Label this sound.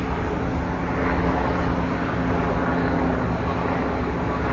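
engine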